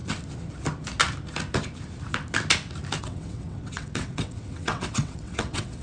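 Tarot deck shuffled by hand: an irregular run of short card snaps and rustles, about two or three a second.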